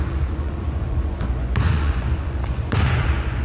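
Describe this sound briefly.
A basketball bouncing on a hardwood gym floor.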